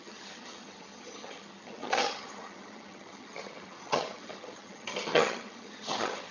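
Sharp clanks and clatters of hard, metallic-sounding objects, about six spread unevenly over a few seconds, some with a brief ring.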